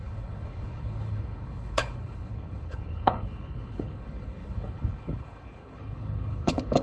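Rice being served from a rice cooker pot onto a ceramic plate: a few scattered knocks and clinks of the serving spoon against the plate and pot, one with a short ring, over a low steady hum.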